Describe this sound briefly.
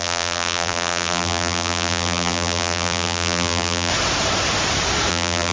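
Steady rushing of falling water from the Cloud Forest dome's indoor waterfall.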